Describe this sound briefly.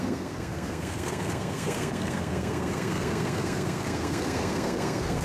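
Wind buffeting the microphone over the wash of harbour water, with a faint steady low hum underneath.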